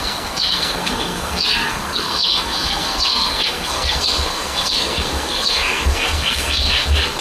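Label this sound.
bird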